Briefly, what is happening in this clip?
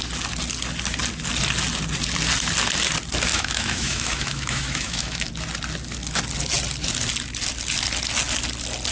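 Parchment paper and thin disposable plastic gloves crinkling and rustling continuously as a butter log is rolled up in the paper and its ends twisted shut like a candy wrapper.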